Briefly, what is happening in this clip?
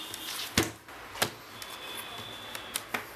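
Handling and packing gear into a backpack: a series of irregular clicks and knocks over rustling of fabric and bag.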